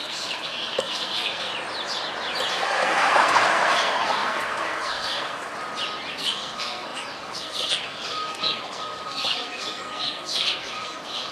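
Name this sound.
birds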